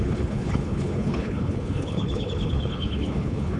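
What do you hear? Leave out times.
A small bird singing.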